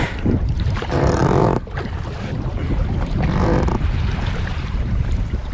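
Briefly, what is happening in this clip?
Wind buffeting the microphone in a deep rumble while an inflatable dinghy is rowed over choppy sea.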